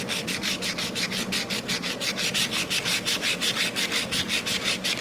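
Sandpaper wrapped round a ruler is rubbed fast back and forth over the bevelled edge of an old scissors blade, an even rasping of about seven or eight strokes a second: the dull blade being sharpened.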